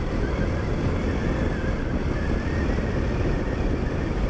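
Motorcycle under way: steady wind rush on the microphone over the running engine and the tyres on the road.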